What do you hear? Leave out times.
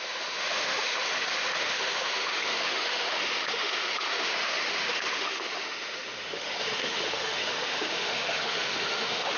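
Creek water splashing and trickling over rocks and down a small mossy cascade.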